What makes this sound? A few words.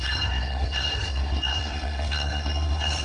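train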